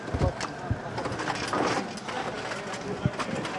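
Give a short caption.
Several people talking over one another, with sharp metallic knocks and clanks from folding metal crowd-control barriers being handled.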